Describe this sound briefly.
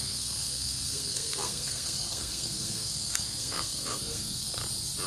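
Steady chorus of insects, a high-pitched drone with a fine rapid pulse.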